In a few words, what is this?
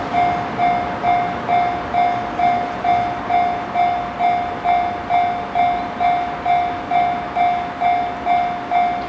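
crossing bell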